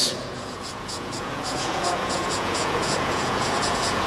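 Marker pen writing on a whiteboard: a run of short, faint scratchy strokes as words are written.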